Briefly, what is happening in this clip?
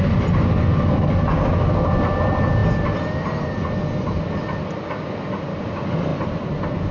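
Boat engines running: a steady low rumble with a faint whine above it that wavers slightly in pitch.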